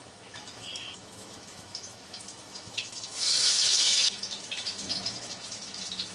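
Potato bhajiyas in besan batter deep-frying in hot oil in an aluminium kadai, a steady fine crackle and bubbling. About three seconds in there is a louder rush of sizzling lasting about a second, as a fresh battered slice goes into the oil.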